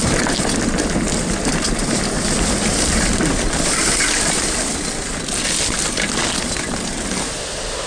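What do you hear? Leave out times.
Leaves and branches brushing and rustling against a bicycle and its rider on an overgrown dirt trail, with a few sharp knocks and rattles from bumps.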